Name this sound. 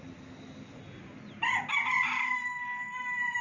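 rooster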